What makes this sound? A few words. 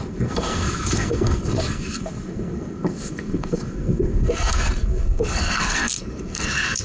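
fishing reel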